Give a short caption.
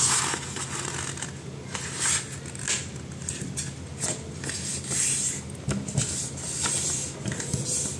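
A sheet of paper being folded by hand into a paper airplane: the paper rustles as it is lifted and turned, and fingers scrape along the folds to press the creases flat, with a few sharp taps.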